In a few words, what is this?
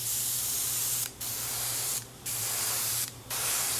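airbrush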